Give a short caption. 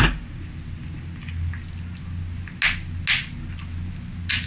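Crab leg shell being cracked and snipped open with kitchen shears and by hand: a run of separate sharp cracks and snaps.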